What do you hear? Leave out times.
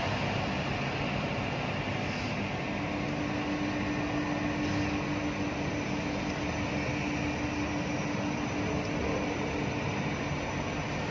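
Steady mechanical hum.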